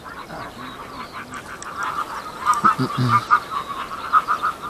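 A flock of wild geese calling in flight, many short overlapping honks repeated rapidly throughout.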